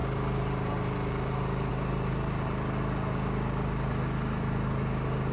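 Motorboat engine running at a steady speed, a constant low hum with no change in pitch.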